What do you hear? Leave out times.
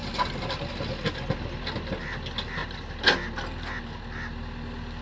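JCB backhoe loader's diesel engine running steadily while the backhoe arm and bucket work the soil, with occasional sharp clanks and knocks.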